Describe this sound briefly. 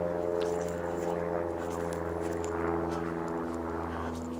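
A steady low mechanical hum of several tones, like a distant engine, drifting slowly lower in pitch.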